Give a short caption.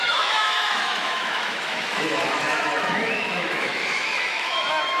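Volleyball rally on a gym's hardwood court: sharp thuds of the ball being hit and bouncing, under players' shouts and spectators cheering and calling out in repeated swells. It is all heard in a large indoor hall.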